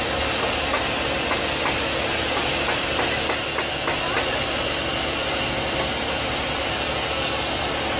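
Bee vacuum running steadily, with the hiss of air rushing in at the hose nozzle. In the first half comes a run of about ten sharp ticks as bees are sucked in and bounce down the hose.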